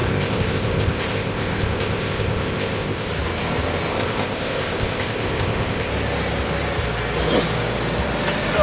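Steady drone of a boat's 315-horsepower Yanmar inboard diesel running at cruising speed, mixed with the rush of wind and wake water.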